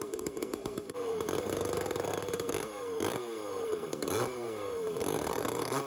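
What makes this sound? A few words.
chainsaw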